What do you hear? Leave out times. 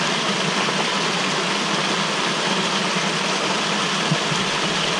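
Small creek waterfall splashing over a rock ledge into a pool: a steady rush of water.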